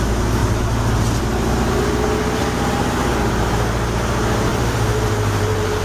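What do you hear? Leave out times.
Hybrid city bus heard from inside the passenger saloon while it drives.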